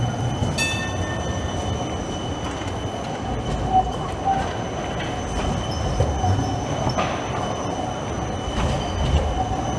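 Articulated electric tram rolling around a curve in the track, its wheels squealing on the rails in a steady high whine over a low rumble. A brief higher squeal comes about half a second in, and a few sharp clacks as the wheels pass over track joints.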